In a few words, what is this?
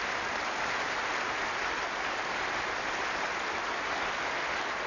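applause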